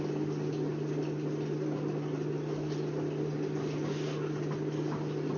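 A steady low mechanical hum at an even level, with a brief faint rustle about four seconds in.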